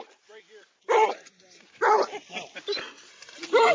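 A dog barking in short, sharp bursts, several times about a second apart.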